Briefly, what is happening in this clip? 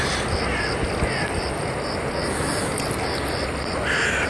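Crows cawing repeatedly, several harsh calls in runs, over steady outdoor background noise, with a few low bumps on the microphone.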